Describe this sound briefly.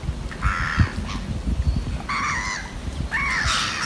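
Crows cawing.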